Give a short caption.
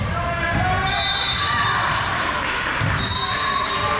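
Basketball game on a hardwood gym floor: the ball bouncing as it is dribbled, with the chatter of players and spectators echoing through the large hall.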